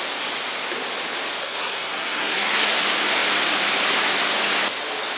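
Steady rush of running water in a fish hatchery, with a faint low hum under it. The rush grows louder about one and a half seconds in, then drops back and the hum stops about four and a half seconds in.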